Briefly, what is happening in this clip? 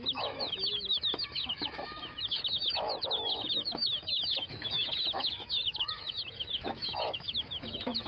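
A brood of chicks peeping nonstop in a dense stream of short, high notes, with a hen clucking low now and then among them.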